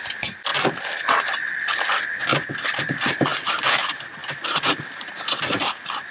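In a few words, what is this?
clinking objects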